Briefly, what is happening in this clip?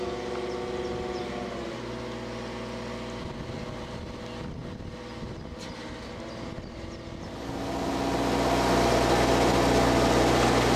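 Engine of an aquatic weed-harvesting boat running steadily.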